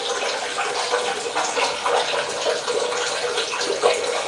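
Water running steadily in a small tiled bathroom, with light splashing.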